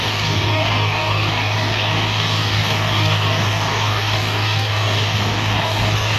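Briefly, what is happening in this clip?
Farm tractor's diesel engine running steadily as the tractor pulls a tillage implement across a ploughed field.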